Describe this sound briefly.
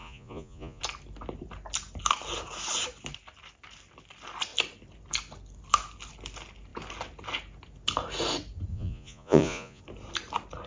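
Close-miked eating of spicy chicken feet in gravy: biting and chewing, with many sharp, irregular crunching clicks from the skin and cartilage.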